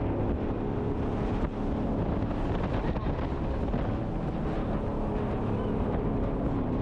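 Jet boat engine running steadily at speed, a continuous drone, with wind buffeting the microphone.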